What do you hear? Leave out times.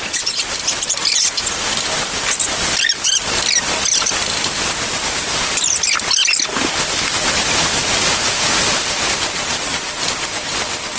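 Chef's knife chopping onion and sweet peppers on a wooden cutting board in irregular strokes.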